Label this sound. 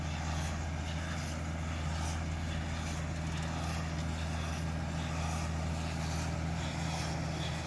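tractor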